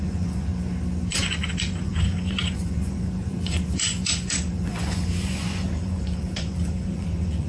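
A handful of small, sharp metallic clicks and taps as a pressure gauge is screwed by hand into an air rifle's receiver, with a pair about a second in and a quick cluster about halfway. A steady low hum runs underneath.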